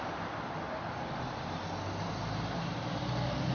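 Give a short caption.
Fire engines responding with sirens wailing over the heavy rumble of a fire engine's engine as it pulls away.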